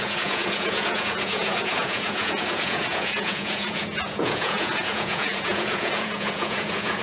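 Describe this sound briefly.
A gloved hand rubbing hard over the surface of a painted panel in quick back-and-forth strokes, a dense continuous scraping.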